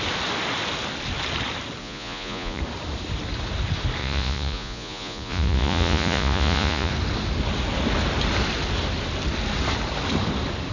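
Wind buffeting the microphone and water rushing past the hull of a sailboat under sail in a stiff breeze on a choppy sea. About halfway through, the low wind rumble on the microphone gets louder.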